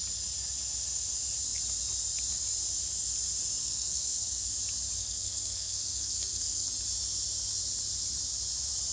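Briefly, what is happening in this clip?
Insects droning in a steady high-pitched chorus, with a low steady hum underneath.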